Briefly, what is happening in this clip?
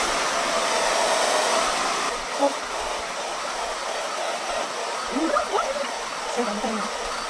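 A DevaDryer hair dryer with a diffuser attachment blows steadily on medium speed and heat while curly hair is scrunched into the diffuser.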